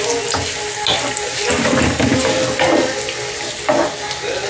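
Strips of squash and carrot sizzling in hot olive oil in a wide metal pan. A wooden spatula stirs them, scraping and knocking against the pan several times.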